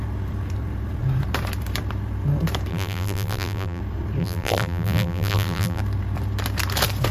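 Sealed plastic packets of frozen food being handled and shifted about on a tray, crinkling and rustling in short bursts, the loudest about four and a half seconds in. A steady low hum runs underneath.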